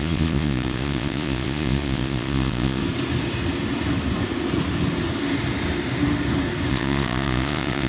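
Sydney Trains double-deck electric train running along the track, with a steady low rumble throughout and a faint rising motor whine about five and a half seconds in. Wind buffets the microphone.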